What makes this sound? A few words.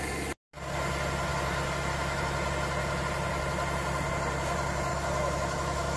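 rice thresher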